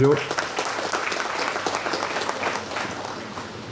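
A man's voice ends a sentence, then an audience claps, a dense patter of hand claps that slowly dies down over about three seconds.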